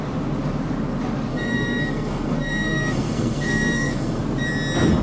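Tram door warning signal: four evenly spaced high beeps, about one a second, over the low rumble of the tram. Near the end comes a clunk and a quick run of falling tones as the doors shut.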